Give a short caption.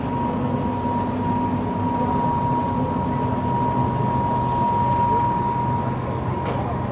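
Busy city street ambience: a crowd of pedestrians talking and a vehicle engine running mid-way.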